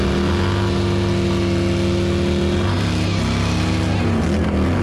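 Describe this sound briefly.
Touring motorcycle engines doing a burnout.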